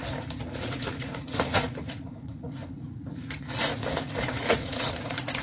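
Paper and packaging rustling and crinkling as they are handled, in short irregular rustles, loudest about three and a half seconds in.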